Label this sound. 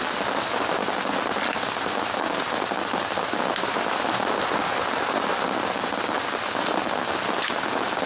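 rain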